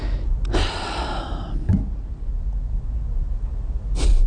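A man breathing close to a clip-on microphone: two long breaths, the second louder, then a short sharp sniff near the end, over a steady low rumble.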